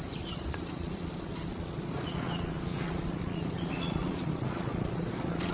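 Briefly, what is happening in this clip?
Steady high-pitched insect chorus, with a few faint short chirps over it.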